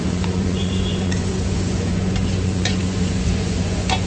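Onions and kulchas sizzling on a large flat street griddle (tawa), with a metal spatula scraping and knocking against it in a few sharp ticks, the loudest near the end. A steady low hum runs underneath.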